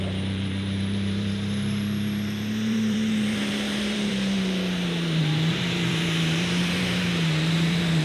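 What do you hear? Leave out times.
Turbocharged diesel engine of a Super Farm pulling tractor revving up.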